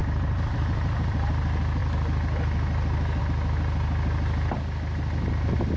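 Small fishing boat's inboard engine idling steadily with an even, low hum and a fine regular pulse. A sharp click about four and a half seconds in and a few light knocks near the end.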